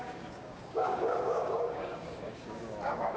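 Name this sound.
dog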